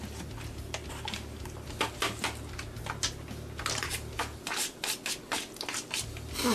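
Forks clicking and scraping in aluminium foil pie tins, with the foil crinkling, in quick irregular clicks. The sharpest clicks come about one and a half seconds in.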